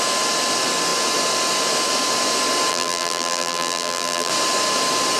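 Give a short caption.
Bee vacuum's motor running steadily, a constant rushing airflow with a high, even whine, drawing bees into its collection box.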